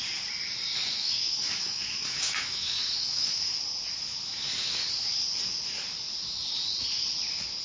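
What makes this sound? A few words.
insects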